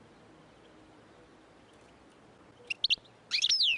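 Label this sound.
goldfinch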